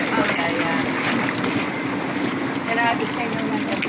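Boat engine running with a steady low hum as the boat moves slowly through the harbor, with wind on the microphone.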